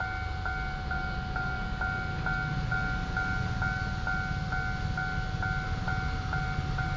Narrow alley, Cicada cry, Traffic sound, The train runs through, Railroad Crossing
Zhongli District, Taoyuan City, Taiwan, 28 July 2017, ~06:00